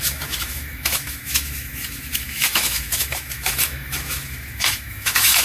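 A stack of US dollar bills being handled and folded by hand: soft paper rustling with scattered crisp flicks, the sharpest a little before the end.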